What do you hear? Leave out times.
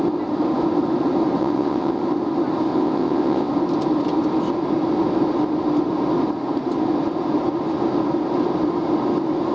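Steady drone of a jet airliner in flight, heard inside the cabin: engine and airflow noise at a constant level, with no change in pitch.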